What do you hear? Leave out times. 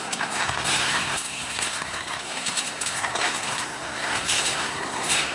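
Dry fast-setting concrete mix poured from its bag into a fence-post hole: a gritty, crackling hiss of sand and gravel sliding and landing, with many small irregular clicks.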